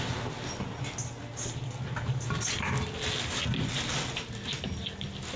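Four-week-old border collie puppies moving about a play pen: light pattering and scuffling, with scattered short high sounds and two soft knocks about three and four seconds in.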